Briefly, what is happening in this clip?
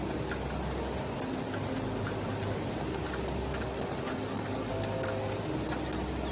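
Steady rush of fast-flowing floodwater surging through a street, with faint voices underneath.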